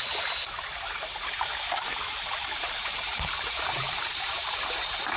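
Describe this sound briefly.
Stream water trickling and running steadily.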